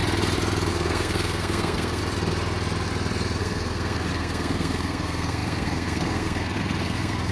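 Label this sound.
skid steer engine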